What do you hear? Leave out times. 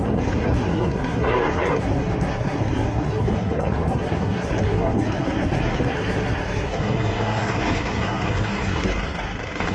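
Steady road and vehicle noise.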